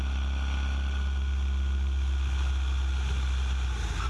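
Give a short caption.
Vehicle engine and road noise heard from an onboard camera while cruising steadily along a highway, a heavy low rumble with faint tones drifting slowly up and down in pitch.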